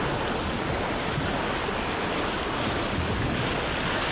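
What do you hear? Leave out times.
Surf washing and splashing against the jetty's rocks, swelling and ebbing, with wind buffeting the microphone.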